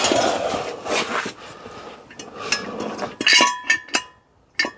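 Metal tools clinking against a van's front brake disc and caliper. The loudest is a sharp ringing clink about three and a half seconds in, which comes after a spell of rasping scrapes and scattered clicks.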